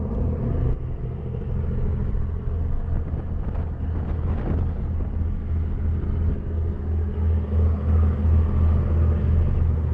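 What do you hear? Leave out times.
A boat's engine running steadily with a low, pulsing drone, heard on deck over the rush of water churning alongside the hull.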